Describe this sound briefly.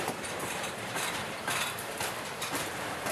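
Intermodal freight cars loaded with containers and trailers rolling past on the rails.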